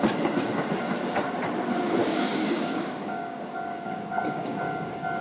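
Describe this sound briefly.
Japanese level-crossing warning bell ringing steadily while Keisei Line commuter trains run over the crossing, their wheels clattering over the rail joints.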